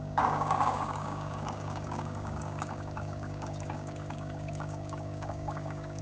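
Water gushing from a water dispenser's tap into a paper cup, starting suddenly about half a second in, loudest at first and then running on more steadily with small splashing clicks.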